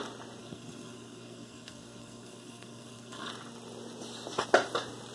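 Steady low electrical mains hum, with a few sharp clicks about four and a half seconds in.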